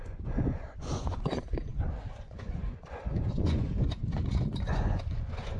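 Mountain bike ridden over rough trail ground: tyres, wheels and frame clattering in dense, irregular knocks over a steady low rumble.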